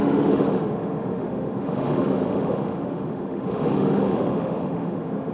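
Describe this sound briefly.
GMC pickup truck engine revving hard in several surges and easing off between them, straining against a strap to pull over a dead tree.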